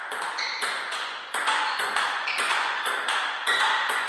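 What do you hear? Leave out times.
A table tennis ball being hit back and forth: runs of sharp clicks of the celluloid-type ball on rubber paddles and on the table top during rallies, with short pauses between points. A broad noise rises and falls beneath the clicks.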